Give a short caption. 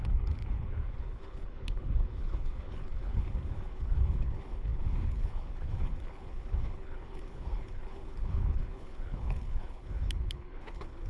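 Mountain bike speeding down a gravel descent: a steady low rumble of tyres on gravel and wind, with a few sharp rattles of the bike now and then.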